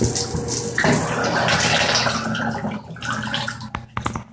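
Moen shower head spraying water, then shut off at the shower valve: a clunk about a second in, the spray dies away over the next two seconds, and a few drips follow.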